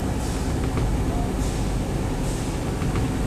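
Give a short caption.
Industrial machinery running in an expanded-polystyrene foam factory, loud and continuous. It starts as a steady hum with steam hissing.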